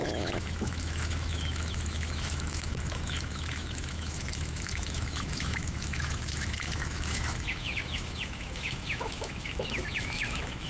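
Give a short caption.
Water from a garden hose splashing and trickling faintly onto leaves and soil, with occasional bird calls in the background.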